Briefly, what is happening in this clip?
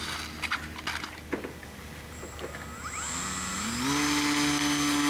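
Electric RC model plane (HobbyKing P-26 Peashooter) on a touch-and-go.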